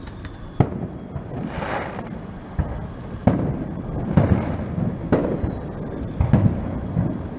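Aerial firework shells bursting overhead: about eight sharp bangs at irregular intervals, with a brief hissing rush about one and a half seconds in.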